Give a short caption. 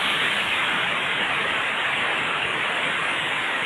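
Waterfall pouring onto rocks.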